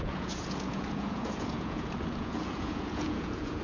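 Steady outdoor background noise with a faint low, steady hum under it, after a voice trails off at the very start.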